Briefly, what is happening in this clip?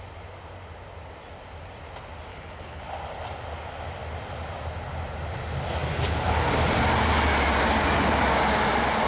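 Sprinter-type diesel multiple unit approaching along the line, growing steadily louder.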